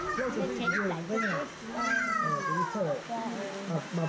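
Several people talking at once, a child's voice among them; a high voice slides down in pitch about halfway through.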